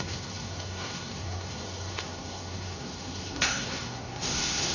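Pieces of Patagonian toothfish frying on a teppanyaki griddle, with faint sizzling and light clinks from a metal spatula and tongs. About three and a half seconds in there is a brief metallic scrape, followed by a much louder, steady sizzle.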